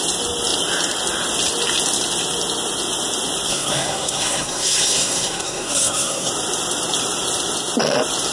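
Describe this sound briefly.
Steady hiss of water spraying from a garden hose's green balloon-filling fitting.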